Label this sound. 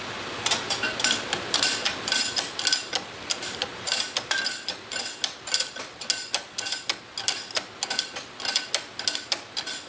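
hammer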